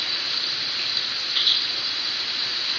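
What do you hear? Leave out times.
Heavy rain pouring steadily, an even hiss.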